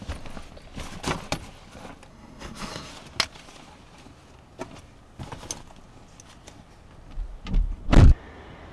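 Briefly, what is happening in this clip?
Rustling, clicks and knocks of things being handled in and around a car.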